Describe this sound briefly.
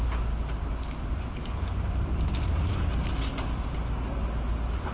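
Steady low outdoor rumble, with a few faint high ticks or rustles scattered through it.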